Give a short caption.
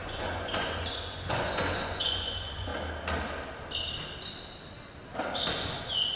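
A racketball rally.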